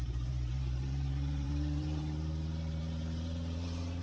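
A 1997 Nissan's engine heard from inside the cab, pulling in gear as the vehicle accelerates. Its pitch rises steadily from about half a second in.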